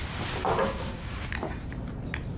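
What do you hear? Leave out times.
Kitchen sounds: scattered light clinks and knocks of dishes and utensils.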